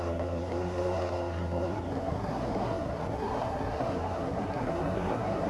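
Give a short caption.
Pitts S1S aerobatic biplane's piston engine and propeller running steadily in flight.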